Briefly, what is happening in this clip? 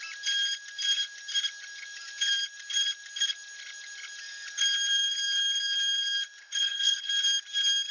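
Small CNC router's spindle running with a steady high whine while its bit engraves a pine board, the cutting noise coming and going in short rapid bursts.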